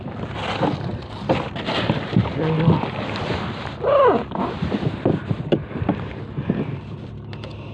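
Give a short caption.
A mangrove jack being handled and unhooked on the plastic deck of a fishing kayak.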